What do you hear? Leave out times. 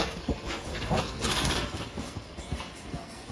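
Hiroden 800-series streetcar (car 809) rolling slowly past at close range: a low rumble with repeated knocks from its steel wheels over the track joints and points.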